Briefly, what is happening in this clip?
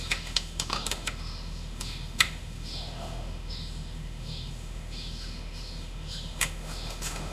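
Irregular small metallic clicks and taps of screws, washers and hand tools as the carburetor is fitted back onto a Yamaha 25 hp outboard motor.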